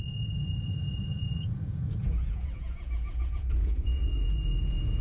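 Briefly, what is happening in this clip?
Knocks and clunks of someone climbing into a John Deere 7920 tractor cab.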